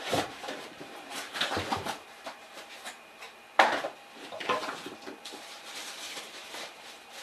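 Hands rummaging in a fabric tool bag: irregular rustling and clunks of tools and packaging being handled, with one sharp knock about three and a half seconds in.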